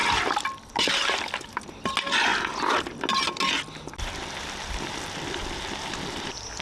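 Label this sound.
cooking utensils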